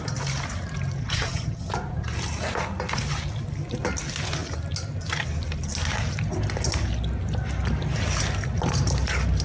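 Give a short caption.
Raw chicken pieces mixed by hand in a stainless steel bowl: wet squelching of the meat with irregular clicks and knocks as pieces hit the metal.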